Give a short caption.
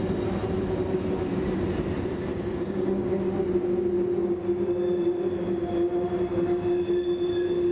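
Canadian Pacific freight cars rolling across a steel trestle bridge.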